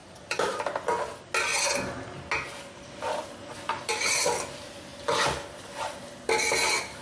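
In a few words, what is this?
spatula stirring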